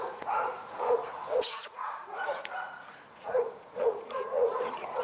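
Dogs at rough-and-tumble play, yipping and barking in many short, repeated calls, with one brief harsh burst about one and a half seconds in.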